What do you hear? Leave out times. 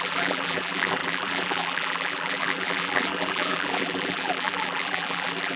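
Outdoor roadside ambience: wind on the microphone and road noise, with an indistinct murmur of people talking.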